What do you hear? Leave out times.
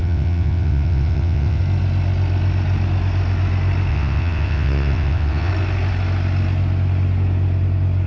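JCB 3CX backhoe loader's diesel engine running at a steady engine speed as the machine drives and turns on gravel, giving a loud, even, low-pitched drone.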